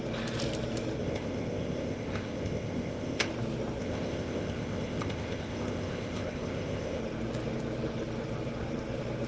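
Pot of water bubbling steadily at the boil on the stove, with one sharp click about three and a half seconds in.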